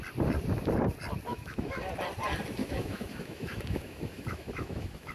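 Ducks calling in a string of short, repeated quacks, with a brief loud rush of noise about half a second in.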